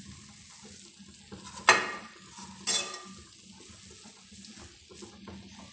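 A cooking spoon stirring and scraping matar pulao in a metal kadhai, the rice now dry with its water fully absorbed. The spoon knocks sharply against the pan twice, about one and a half and two and a half seconds in.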